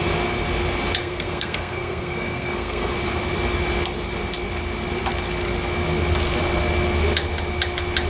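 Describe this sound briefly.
Steady background hum with a constant whine, with scattered sharp clicks and taps from a hand ratchet and socket extension being worked on bolts at the timing-chain end of a V8 engine.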